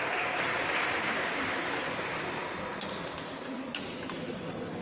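Table tennis rally: sharp clicks of the ball striking paddles and table, about five hits from about three seconds in, over the murmur of a large gym hall.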